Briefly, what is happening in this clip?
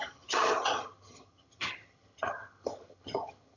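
Metal clattering and clinking in a string of short bursts as an aluminium right-angle square and a small clamp are handled and fitted against a workpiece corner.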